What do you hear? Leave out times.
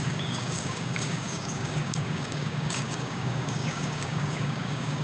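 Dry fallen leaves crackling and rustling as long-tailed macaques move and forage on them, in irregular bursts. A steady low hum runs underneath, with faint high chirps scattered through.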